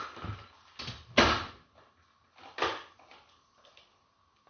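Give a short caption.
Handling of a switched-off Dyson DC25 upright vacuum: a series of plastic clicks, knocks and rattles as its wand and hose are moved and the machine is stood upright.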